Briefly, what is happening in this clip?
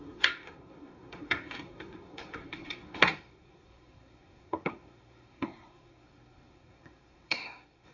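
Kitchen clicks and clatter.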